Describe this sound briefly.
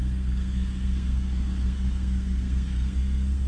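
Excavator engine running steadily at debris clearance, a low, even hum.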